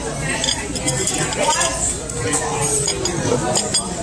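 Restaurant dining-room chatter: overlapping voices in the background, with a few light clinks of cutlery and dishes.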